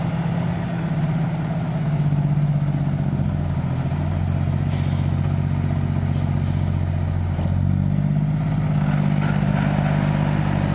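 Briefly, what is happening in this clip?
Diesel engines of a Caterpillar tracked excavator and a six-wheel dump truck running steadily, their pitch rising and falling as the excavator digs and loads soil and the truck moves off, with a few light knocks.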